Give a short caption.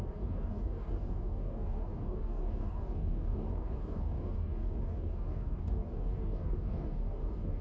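Car driving at motorway speed, heard from inside the cabin: a steady low rumble of tyres and engine with no distinct events.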